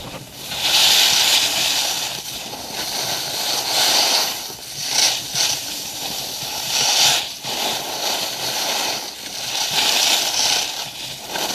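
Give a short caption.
Skis carving turns on packed snow.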